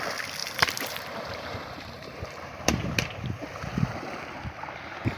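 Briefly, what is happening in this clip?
Shallow floodwater splashing and sloshing as men wade through it and beat it with long bamboo poles, driving fish toward bamboo-fence traps, with low thuds and a few sharp clicks.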